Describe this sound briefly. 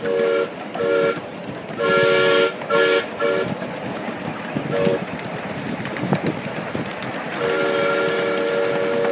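Ride-on live-steam miniature locomotive running along the track with a steady clatter, its chime whistle sounding several notes at once.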